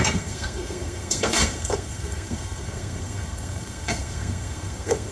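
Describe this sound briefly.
A few scattered light clicks and knocks of kitchen handling, pots and dishes being touched.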